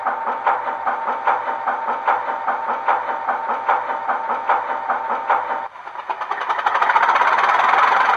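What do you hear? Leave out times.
Recorded Class 31 diesel locomotive sounds from a LokSound 5 DCC decoder, played through a small 26x14x7mm speaker in a Hornby model.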